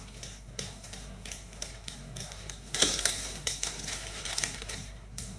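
A cockatoo's beak working at a hanging rope toy: faint, irregular small clicks and taps, with a louder cluster about two and a half seconds in.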